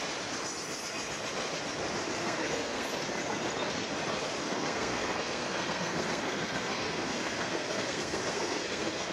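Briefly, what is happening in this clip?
Cars of a Union Pacific mixed freight train rolling past close by: a loud, steady rush and rumble of steel wheels on rail, with the clickety-clack of wheels over rail joints and a thin high wheel squeal riding over it.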